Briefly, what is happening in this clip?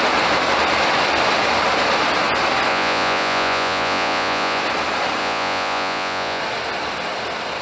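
Steady rush of air and engine noise inside an aerial refueling tanker in flight.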